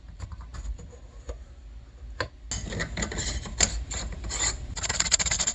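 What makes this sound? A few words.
brush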